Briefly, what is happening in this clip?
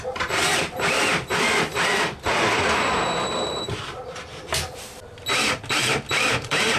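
Cordless drill driver driving wood screws into chipboard cabinet panels in three runs. Each run opens with short, quick trigger pulses and ends in a longer steady spin as the screw goes home.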